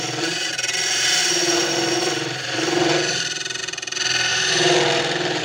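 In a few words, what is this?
wood lathe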